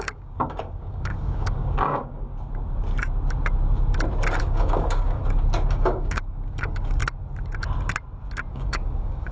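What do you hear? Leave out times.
Tie-down chains and their binders being released and pulled off a trailer deck: irregular clanking and rattling of steel chain and hardware, over a steady low rumble.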